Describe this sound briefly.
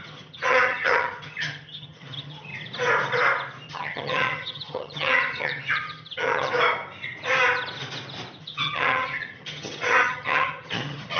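Aseel mother hens clucking to their chicks.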